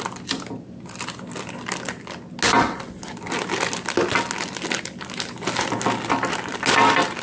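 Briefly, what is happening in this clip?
Cardboard-backed retail packaging being opened and a clear plastic bag crinkling as it is handled and pulled out, with three louder sharp crackles or rips.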